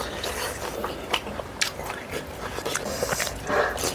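Two people biting into fried chicken and chewing it close to the microphone, with many short, wet mouth clicks and smacks.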